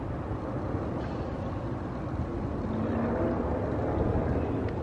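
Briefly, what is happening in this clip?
Street traffic.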